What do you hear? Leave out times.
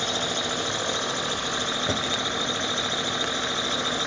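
Steady mechanical hum with several held tones.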